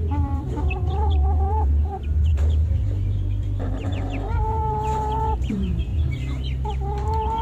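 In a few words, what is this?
chicken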